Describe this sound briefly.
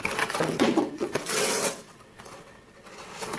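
Cardboard toy box with a clear plastic insert being handled and unpacked.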